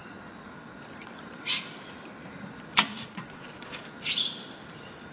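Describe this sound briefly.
Birds chirping and calling in short repeated phrases.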